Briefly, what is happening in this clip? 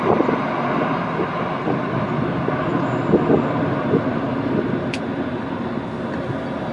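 Jet engines of an Airbus A319 at takeoff power just after liftoff, a steady roar that slowly fades as the airliner climbs away.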